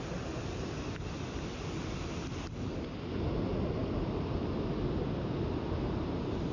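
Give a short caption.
Steady rushing noise of water pouring through a dam's open spillway gates, mixed with heavy rain.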